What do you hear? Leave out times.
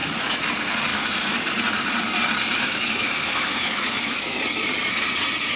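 Plarail Henry battery-powered toy train running along plastic track: the steady whirr of its small motor and gearbox and its plastic wheels on the rails.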